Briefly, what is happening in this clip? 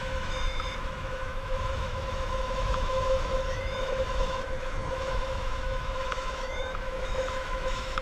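Wind rushing over the microphone of a camera on a flying paraglider, swelling louder in gusts several times, with a steady tone and short rising chirps running through it.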